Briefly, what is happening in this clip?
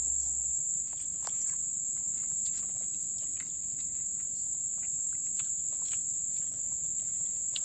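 A steady, unbroken high-pitched drone of insects calling in the grass, with a few faint clicks and taps over it.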